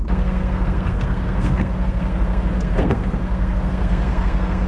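Mack Anthem semi-truck's diesel engine idling: a steady low rumble with a constant hum, which grows louder a moment in.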